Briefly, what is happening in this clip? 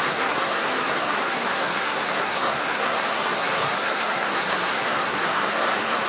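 Steady rushing of water, an even hiss that does not change.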